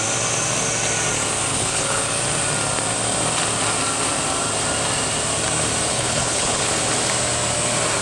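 Petrol brush cutter engine running steadily at a distance, its pitch wavering slightly, with a steady high-pitched drone of cicadas.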